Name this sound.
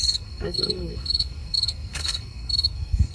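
cricket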